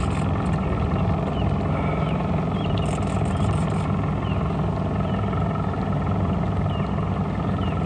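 A boat motor idling steadily, a low even hum.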